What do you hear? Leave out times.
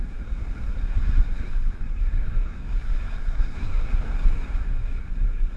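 Wind buffeting the microphone with a low, uneven rumble, over small surf breaking and washing up a sandy beach.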